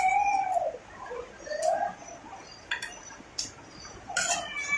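A rooster crowing once at the start, one long arching call, with a fainter call near the end. Close by, sharp clicks of a metal spoon on a plate and crunchy chewing of fried crackers run throughout.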